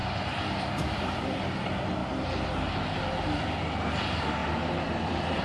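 Crawler bulldozer's diesel engine running steadily under load as it pushes a blade full of dirt, a constant low engine drone.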